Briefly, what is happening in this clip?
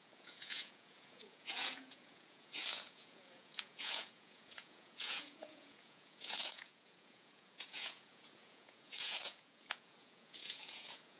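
A pencil being sharpened in a small handheld sharpener.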